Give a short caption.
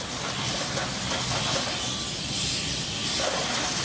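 Remote-controlled tracked demolition robot cutting into a blast furnace trough lining with an arm-mounted rotary drum cutter: a loud, steady grinding and hiss of machine and cutting.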